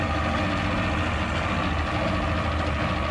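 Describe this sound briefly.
Mercury 200 two-stroke V6 outboard running steadily at idle.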